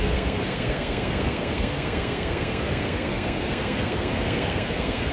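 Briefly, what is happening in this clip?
Steady rushing of a river flowing over rocks, with a few faint, short high bird chirps scattered through.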